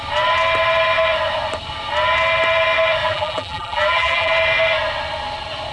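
Steam whistle from the Paragon3 sound decoder in a Broadway Limited HO-scale 2-8-0 Consolidation, played through the model's speaker: three blasts, each a little over a second long, with short gaps between them.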